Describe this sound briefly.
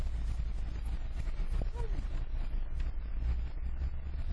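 Off-road 4x4 engine running under load, heard from inside the cab as a loud steady low rumble, with frequent knocks and rattles as the vehicle jolts through muddy ruts.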